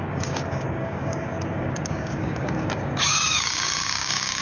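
Cordless drill driving a screw into a metal lighting track, running for about a second and a half near the end, with its motor whine rising as it spins up.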